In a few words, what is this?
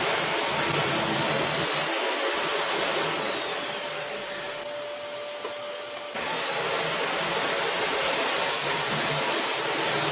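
power tool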